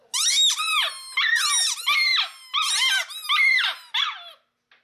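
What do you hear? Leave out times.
Plastic squeaky dog toy squeaking over and over as a Shiba Inu puppy bites and chews it, in quick runs of high-pitched squeaks that bend in pitch, broken by short pauses.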